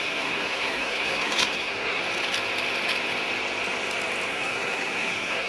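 Steady mechanical hum and hiss with a few faint ticks about one and a half and two and a half seconds in.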